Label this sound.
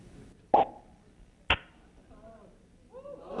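audience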